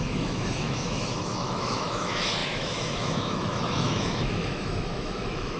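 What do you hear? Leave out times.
Jet aircraft engine noise: a steady rushing drone of a plane in flight.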